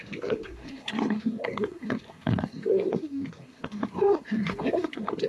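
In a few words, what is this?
pigeon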